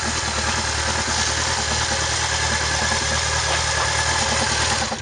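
Yamaha Fazer 600's inline-four engine idling steadily just after a burnout, with a few sharp knocks near the end.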